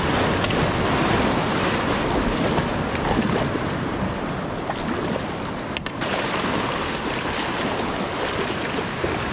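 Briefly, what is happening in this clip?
Surf breaking and water rushing along a fishing kayak as it is paddled in through the waves, with paddle splashes and wind on the microphone.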